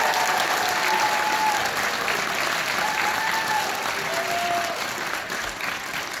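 Audience applauding, with a few voices calling out over it, gradually dying away.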